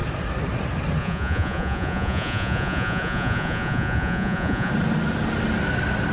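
A car driving along the street at a steady speed: low engine rumble and road noise. A thin whine comes in about a second in and rises slightly in pitch.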